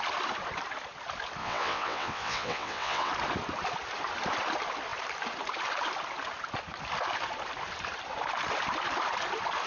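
Small waves lapping and slapping against a boat's hull in uneven surges, with wind gusting on the microphone.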